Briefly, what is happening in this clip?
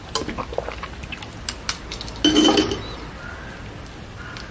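Knife and fork clicking and scraping against a small cast-iron skillet while cutting steak.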